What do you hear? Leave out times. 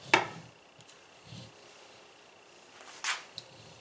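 A spatula knocking and scraping against a glass mixing bowl while scooping out thick cake batter: a few sharp knocks.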